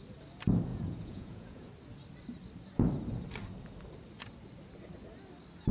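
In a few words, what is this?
fireworks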